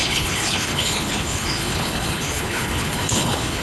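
Birds chirping over a steady low hiss of background noise, the chirps mostly in the first second, with one short sharp click about three seconds in.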